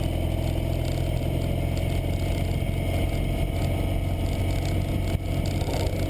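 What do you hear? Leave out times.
2009 Ural Patrol sidecar motorcycle's air-cooled boxer twin running steadily while riding on a snowy road.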